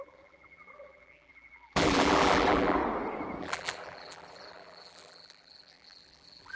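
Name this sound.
gunshot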